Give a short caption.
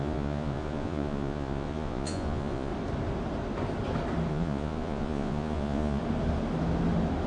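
1948 St. Louis-built PCC streetcar heard from inside while moving: the steady running rumble of the car on its rails.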